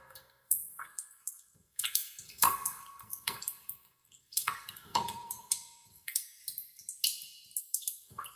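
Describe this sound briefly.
Water drops falling one at a time into a pool in a cave, each a sharp plink, some with a short ringing pitch and echo.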